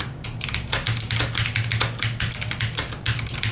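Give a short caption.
Fast, continuous typing on a TVS Gold mechanical keyboard with clicky Cherry MX Blue switches.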